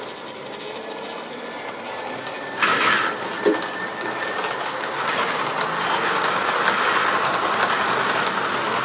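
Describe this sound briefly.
Model railway train running on the track.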